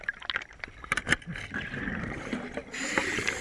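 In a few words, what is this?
underwater bubbles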